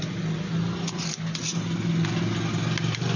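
Sharp clicks and snaps of a spring-loaded desoldering pump as solder is sucked off an IC's pins, several in a row with the loudest cluster near the middle, over a steady low hum.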